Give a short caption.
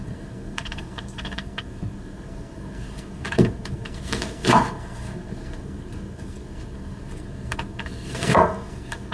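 Kitchen knife cutting an onion on a wooden cutting board.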